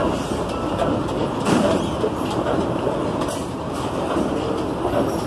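Escalator running as it carries a rider down: a steady mechanical running noise from the moving steps and drive.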